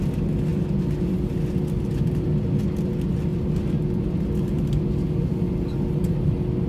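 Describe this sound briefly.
Cabin noise of an Airbus A319 taxiing, heard from a window seat over the wing: its IAE V2524-A5 engines at low taxi power give a steady low rumble with an even hum.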